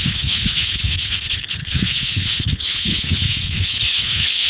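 A steady outdoor hiss with irregular low rumbles of wind buffeting the microphone.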